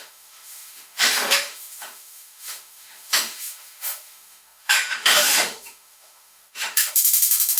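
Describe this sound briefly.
Kitchen clatter: dishes and cutlery clink and knock in short, scattered bursts while sweets are being made.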